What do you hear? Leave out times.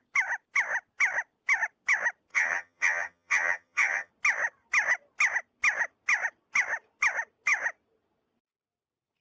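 See-see partridge calling.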